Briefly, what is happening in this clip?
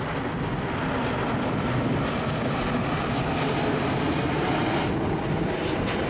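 Boeing VC-25A (747-200B) Air Force One's four General Electric CF6-80C2 turbofan engines running on final approach with the gear down, a loud, steady jet noise from a low flyby.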